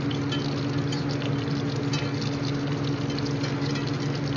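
A steady low machine hum under an even hiss with scattered faint crackles, from a small wood fire burning in a brick rocket stove and sausage patties sizzling in a cast-iron skillet.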